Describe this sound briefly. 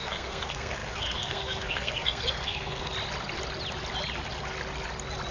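Shallow rocky forest stream babbling and trickling steadily over stones and small cascades, with small birds chirping now and then.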